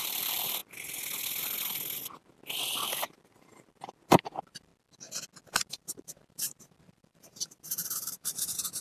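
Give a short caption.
Marker pen scratching on paper in many short, quick strokes.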